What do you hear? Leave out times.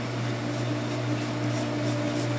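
Mechanical pencil scratching lightly across paper in short sketching strokes, over a steady low electrical hum.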